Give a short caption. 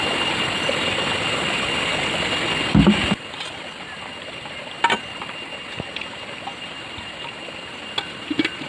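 Steady outdoor background hiss with a faint constant high whine, and scattered light knocks and taps from handling a cooking pot and leaves.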